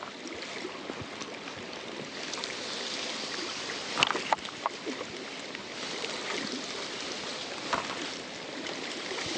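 Shallow river water running steadily, with a few small sharp knocks and clicks about four to five seconds in and again near the end.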